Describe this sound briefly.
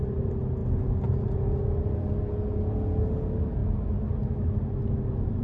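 Cabin noise inside a moving Audi A5 quattro: a steady engine hum over tyre and road rumble.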